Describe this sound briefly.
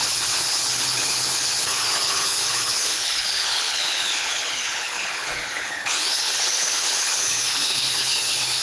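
Electric angle grinder grinding down a scrap-steel piece so it sits flat.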